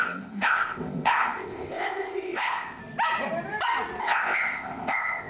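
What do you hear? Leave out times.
Pitbull puppies barking and yipping at each other, a quick run of short, high calls that bend in pitch.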